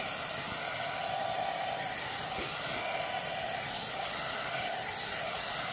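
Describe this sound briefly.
Hot-air brush (3-in-1 hair dryer, straightener and volumizer) running on its medium setting.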